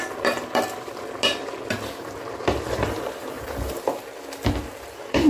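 A few sharp clinks of a small saucepan against a large stainless steel pot as the vegetable sauce is scraped in, then a wooden spoon stirring chunks of pumpkin and yam in the pot, with a few dull knocks.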